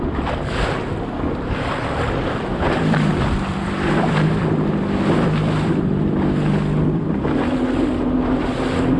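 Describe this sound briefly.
Jet ski running at speed over choppy sea: a steady engine drone whose pitch shifts up and down with the throttle, with water rushing and slapping against the hull and wind buffeting the microphone.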